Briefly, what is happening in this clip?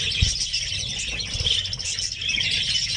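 A colony of budgerigars chattering and chirping all at once, a steady, dense warble of many birds.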